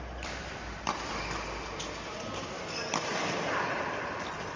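Badminton rackets striking the shuttlecock in a doubles rally: several sharp hits, roughly a second apart or less.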